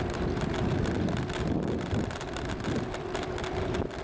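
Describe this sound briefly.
Continuous rushing noise of a bicycle ride along an asphalt street on a Brompton folding bicycle: wind on the microphone mixed with tyre and road noise.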